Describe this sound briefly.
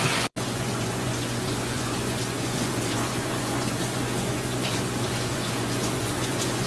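Shower running behind a closed curtain: a steady hiss of water spray.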